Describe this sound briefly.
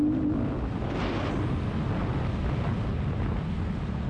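Kawasaki KX250F four-stroke single-cylinder dirt bike engine being ridden hard, its pitch rising and falling again and again as the throttle is opened and rolled off.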